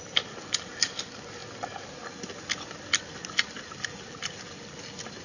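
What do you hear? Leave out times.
A person chewing and biting into grilled tire track eel, with frequent sharp, irregular crunches and mouth clicks.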